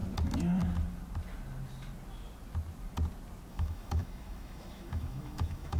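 A few sharp, irregularly spaced clicks from a computer mouse and keyboard, over a faint low hum.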